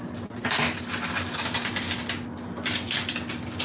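Thin transfer foil crackling and crinkling in irregular bursts as it is rubbed down hard onto adhesive on card and peeled away, the sharpest crackle about a second in.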